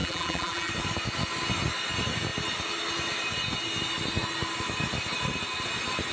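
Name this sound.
core drill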